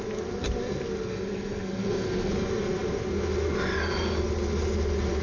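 Honeybee colony buzzing steadily around comb opened in a ceiling, with a low rumble building in from about halfway through.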